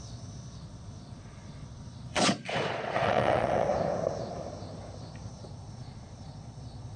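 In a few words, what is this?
pistol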